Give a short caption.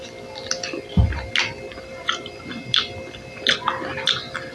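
A person chewing fresh pineapple.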